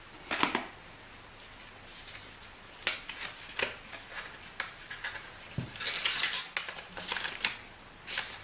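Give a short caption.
Paper rustling and crackling in irregular bursts as a gift-wrapped parcel is unwrapped and the white paper inside is handled.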